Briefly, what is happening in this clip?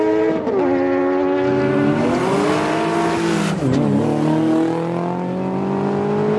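BMW drag cars' engines at full throttle, their pitch climbing through each gear and dropping sharply at every shift, one hard acceleration after another, with a few brief sharp noises in between.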